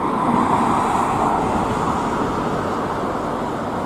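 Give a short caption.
Street traffic noise.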